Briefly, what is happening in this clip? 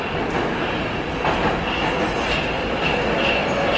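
Metrowagonmash 81-765 "Moscow" metro train heard from inside the car as it pulls out of the station and gathers speed: a steady running rumble with a few clicks.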